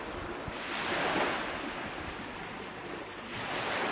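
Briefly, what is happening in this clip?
Ocean surf.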